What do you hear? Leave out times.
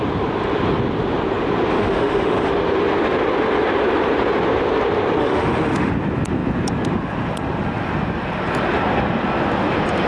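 Jet noise from a four-engine airliner climbing away after takeoff.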